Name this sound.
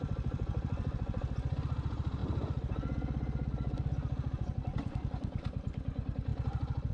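motorcycle engine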